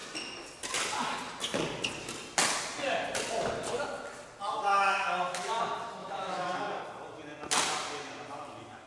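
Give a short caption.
Badminton rackets striking a shuttlecock during a doubles rally: a string of sharp hits, irregularly spaced, sometimes close together.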